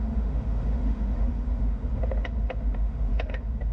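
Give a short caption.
Motorboat engine running steadily at speed under the load of towing a water-skier, mixed with rushing water and wind.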